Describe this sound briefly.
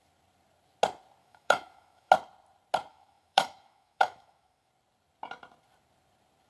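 Axe chopping kindling from a softer wood on a chopping block: sharp, sudden wooden chops.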